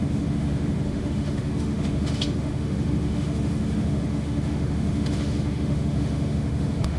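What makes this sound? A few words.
train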